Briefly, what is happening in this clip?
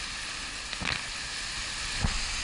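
Wind and rushing water aboard a racing sailboat driving through storm waves, with a deep buffeting rumble.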